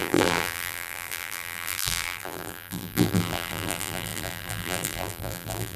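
A few sharp clicks and knocks of tools being handled, then, from about three seconds in, a run of small quick ticks as a screwdriver tightens the ground wire under the green ground screw of a wall switch.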